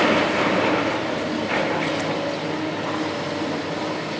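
Tracked excavators' diesel engines running steadily. A loud noisy rush at the very start fades out within about half a second.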